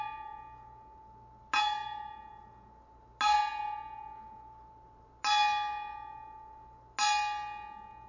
Sound effects > Objects / House appliances
METLImpt-Blue Snowball Microphone, CU Wellness Tumbler Nicholas Judy TDC
Metal impacts on a Wellness tumbler.
impact, Blue-Snowball